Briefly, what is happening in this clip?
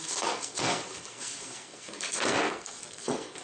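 Stapled cardboard shipping box being pulled open by hand: a series of rips and pops as the flaps tear free of the staples.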